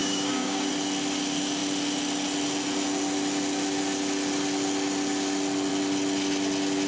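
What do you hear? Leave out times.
Anderson CNC router spindle driving a horizontal aggregate head, cutting sideways into the edge of a wooden door. The machine gives a steady whine made of several fixed tones over the hiss of the cut.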